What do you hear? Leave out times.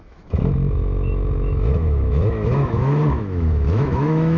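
Snowmobile engine running and being revved up and down several times.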